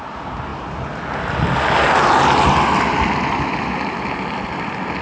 Soundscapes > Urban
voice 7 14-11-2025 car
CarInTampere, vehicle